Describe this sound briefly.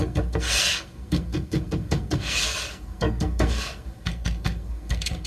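Voron 1.5 3D printer gantry slid back and forth by hand along its steel guide rods. Its linear bearings give repeated rubbing swishes with scattered clicks, a crunchy, sticky motion as the gantry is worked into alignment.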